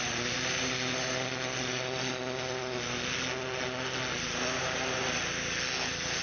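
Gas-powered 3000 psi pressure washer running steadily, its small engine droning under load while the water jet hisses against a raccoon hide on a fleshing beam.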